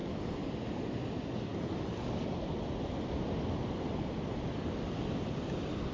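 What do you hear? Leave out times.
Ocean surf breaking and washing over shore rocks, with wind buffeting the microphone.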